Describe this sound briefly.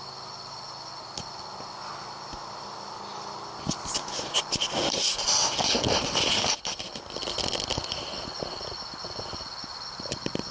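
A steady, high insect chorus of the night.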